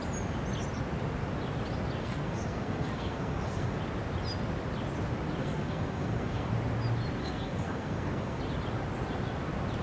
Molini di Triora IM, Italien - Molini di Triora, Via Case Soprane - In the morning
[Hi-MD-recorder Sony MZ-NH900, Beyerdynamic MCE 82]